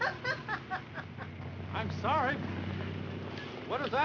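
A woman laughing hard in quick bursts, with another short run of laughter about two seconds in. Under it the city bus's engine gives a low rumble that grows louder about halfway through as the bus draws up.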